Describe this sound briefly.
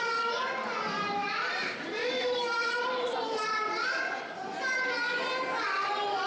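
Small children's high-pitched voices speaking into microphones, almost without pause.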